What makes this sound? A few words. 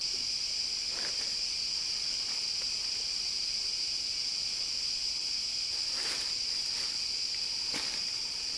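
insects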